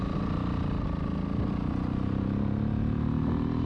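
Motorcycle engine running under way with the rider aboard, its note climbing steadily through the second half as the bike accelerates.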